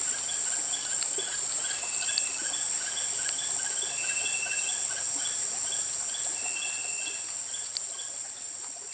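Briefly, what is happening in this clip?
Night insect chorus.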